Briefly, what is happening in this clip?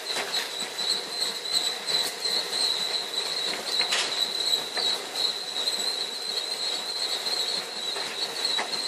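Potato cleaning line running: belt conveyors and brush rollers make a steady mechanical rumble with a high, even whine. Potatoes dropping and tumbling through the machine give occasional knocks.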